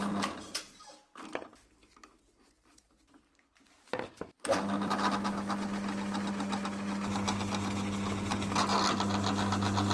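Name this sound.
drill press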